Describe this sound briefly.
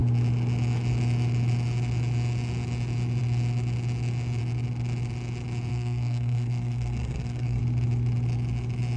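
Cabin sound of an ATR 72-500's Pratt & Whitney Canada PW127 turboprops at takeoff power during the takeoff run: a loud, steady low propeller drone from the six-bladed props.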